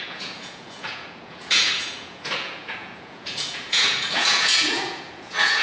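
Sofa parts knocking and scraping as they are handled and fitted together, in irregular sharp strokes, often less than a second apart.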